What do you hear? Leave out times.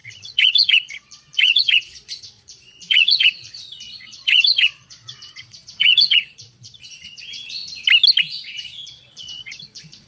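A prenjak songbird calling.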